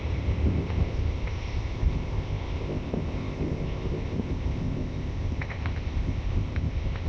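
Fishing boat's diesel engine running steadily under way, with wind buffeting the microphone and water rushing past the hull.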